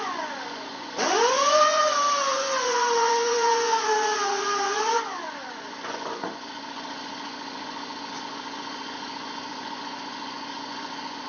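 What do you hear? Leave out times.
Electric grinder running and grinding fiberglass off a grille edge, its whine rising and sagging in pitch as it bites.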